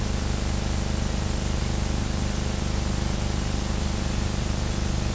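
Steady low hum with an even hiss over it, unchanging throughout: the background noise of an old film soundtrack, with no action sounds.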